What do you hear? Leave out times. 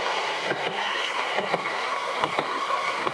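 Dutch automatic half-barrier level crossing bells ringing steadily.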